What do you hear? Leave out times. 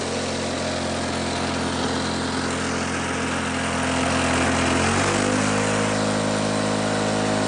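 1973 Lawn-Boy D-600 two-stroke mower engine running steadily.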